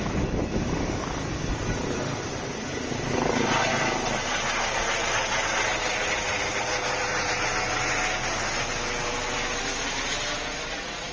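Airbus H135 helicopter in flight: a twin-turbine engine whine with its Fenestron shrouded tail rotor and main-rotor noise. The sound swells about three and a half seconds in as the helicopter passes overhead, then fades as it flies away.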